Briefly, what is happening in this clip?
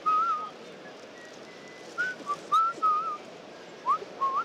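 A person whistling a tune: a quick run of short notes with little slides in pitch between them, pausing a couple of times, over the steady noise of a busy hall.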